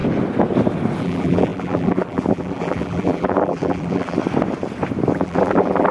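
Wind buffeting the microphone outdoors by the water: a rough, uneven rushing that swells and drops in gusts.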